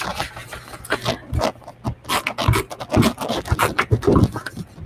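Paper and photo prints sliding and rustling on a scrapbook layout, a string of irregular scrapes. Toward the end a tape runner is drawn across a piece of white cardstock, giving short scraping strokes.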